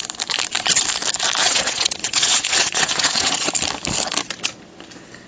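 Wrapper of an Upper Deck Trilogy hockey card pack crinkling and tearing as it is opened by hand. It is a dense run of crackles that stops after about four and a half seconds.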